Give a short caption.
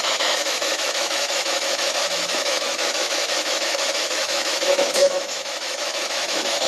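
Spirit box radio sweep giving out a loud, steady hiss of static.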